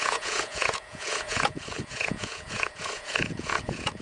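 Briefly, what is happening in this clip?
Bow drill spinning a willow spindle in a notched willow hearth board.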